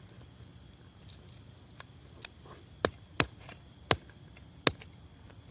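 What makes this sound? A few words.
knife on durian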